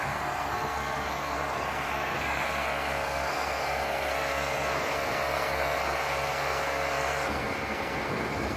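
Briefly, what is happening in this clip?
Steady mechanical drone with a rushing hiss: a pneumatic blower plant conveying cattle-feed nuts through pipes into a ship, with tipper truck engines running.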